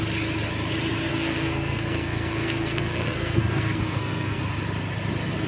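Small motorcycle engine running at a steady cruise, with road and wind noise. There is one brief bump about three and a half seconds in.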